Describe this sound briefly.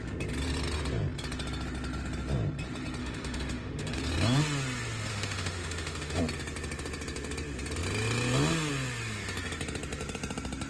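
Two-stroke chainsaw running, idling with repeated short revs that rise and fall back.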